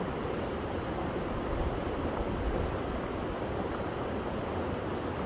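Steady, even rush of running water, with no distinct events in it.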